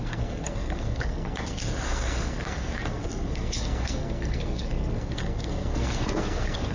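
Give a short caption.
Baby macaques chewing and lip-smacking on soft egg yolk: many small wet clicks and smacks.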